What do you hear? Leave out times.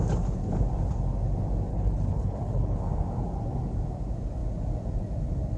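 Steady low rumble of road and engine noise from a car driving along a street, heard from inside the car.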